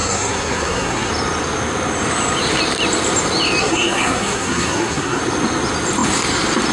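Steady outdoor background hiss with a faint, thin, high steady tone, and a few short bird chirps about halfway through and again near the end.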